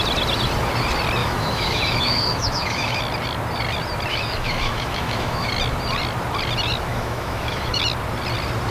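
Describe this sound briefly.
Shoreline wildlife ambience.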